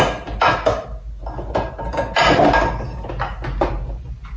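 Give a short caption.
Frying pans knocking and clattering against a dishwasher's wire rack and other dishes as they are fitted in, with a few sharp, briefly ringing knocks.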